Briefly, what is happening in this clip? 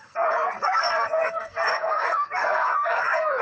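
A team of harnessed sled dogs barking and yelping over one another at hook-up, eager to run.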